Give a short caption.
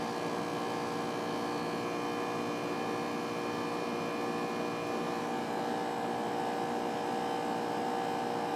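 Goodman central air conditioner condensing units running in cool mode: a steady machine hum of compressors under the whoosh of their fans, with several held tones.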